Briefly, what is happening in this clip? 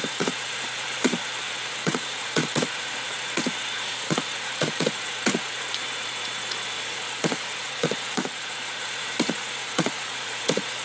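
Computer keyboard keys clicking as numbers and commas are typed one key at a time.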